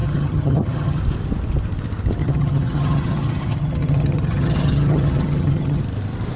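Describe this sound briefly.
Yamaha Fazer motorcycle engine running under way, with wind noise on the rider's microphone.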